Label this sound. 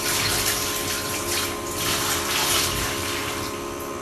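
water tap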